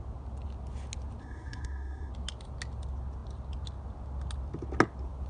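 Small plastic clicks and taps from a Bakugan toy and its plastic blister packaging being handled, a handful of scattered clicks with one sharper click about four and a half seconds in, over a steady low rumble.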